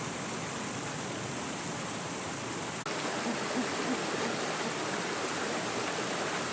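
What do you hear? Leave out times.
Shallow rocky stream running over stones.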